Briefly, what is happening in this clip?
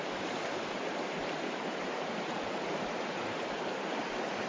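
Steady rush of water from a shallow, rocky mountain creek running over stones.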